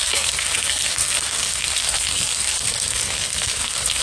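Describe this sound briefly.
Minced meat and potato patties shallow-frying in hot oil in a pan, a dense steady sizzle with fine popping.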